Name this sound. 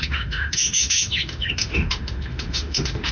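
budgie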